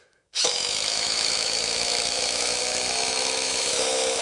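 DEWALT Atomic compact impact driver hammering a long screw into a wooden board under load. It starts about half a second in, runs steadily for nearly four seconds and stops abruptly just before the end.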